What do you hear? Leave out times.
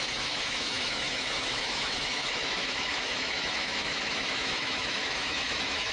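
Band sawmill running, its blade ripping along a thick teak slab: a steady, high-pitched noise that keeps an even level throughout.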